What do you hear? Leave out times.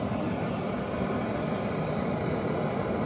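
MSR Pocket Rocket canister stove burning isobutane-propane gas with a steady roaring hiss under a stainless pot of water that is beginning to form small bubbles short of the boil. The roar grows slowly louder.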